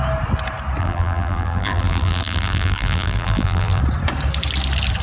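Water running from an outdoor drinking-water tap, a steady flow with small clicks and splashes.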